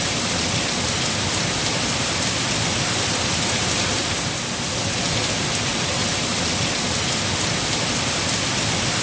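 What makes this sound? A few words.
rain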